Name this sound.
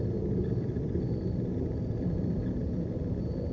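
ambient noise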